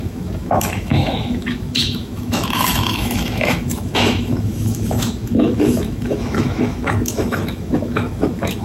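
A person chewing and biting food close to the microphone: faint, irregular soft crunches and mouth clicks.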